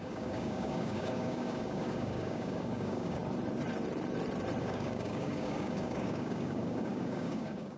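Helicopter hovering close overhead: steady, loud rotor and turbine noise with rotor wash, heard from just beneath the aircraft during a winch hoist. It fades in just after the start and fades out near the end.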